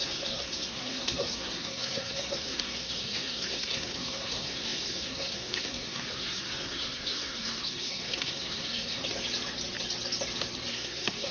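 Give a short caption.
Young marginated tortoises biting and tearing shredded collard leaves: small crisp crunching clicks, scattered irregularly over a steady hiss.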